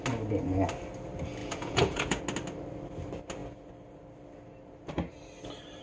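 A few sharp clicks and knocks of a cooking utensil being handled and set down at the stovetop, around two seconds in and again near five seconds, over a faint steady hum.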